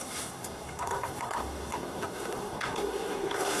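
A scatter of faint, irregular clicks of LEGO plastic pieces as the wall panel of the model's prison section is pushed out.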